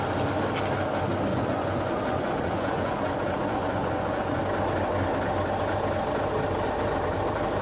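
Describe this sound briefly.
Scania-Vabis LS 76 truck's 11-litre turbo diesel engine running, growing louder with a brief rise in pitch.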